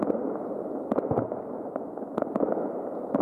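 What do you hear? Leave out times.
Fireworks and firecrackers going off all around, many at once: a continuous rumble of overlapping distant bangs with frequent sharper cracks.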